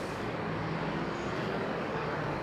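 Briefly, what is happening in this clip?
Busy city street traffic: cars driving past close by, a steady noise of engines and tyres with a low engine hum.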